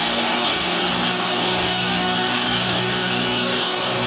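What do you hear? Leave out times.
Tractor engine running steadily under load, driving a four-blade PTO swing-arm rotary mower that is cutting grass.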